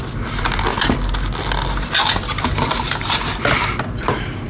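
A cardboard sunglasses box being opened and handled by hand: scraping and rustling with a handful of sharp clicks and taps as the contents are lifted out.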